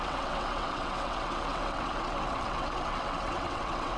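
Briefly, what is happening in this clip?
Caterpillar D7G bulldozer's six-cylinder diesel engine running steadily at idle, heard beside the machine.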